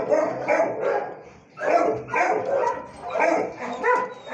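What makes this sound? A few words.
dogs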